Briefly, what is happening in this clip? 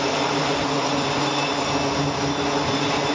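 MH-60R Seahawk helicopter's rotor beating loudly as it lifts away.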